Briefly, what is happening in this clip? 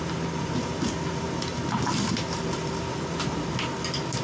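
Kitchen knife chopping onions on a cutting board.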